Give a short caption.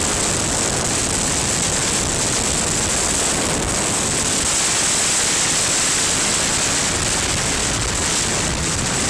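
Steady rush of wind buffeting the camera microphone on a BMW R1200 Adventure motorcycle at road speed, with the engine not picked out.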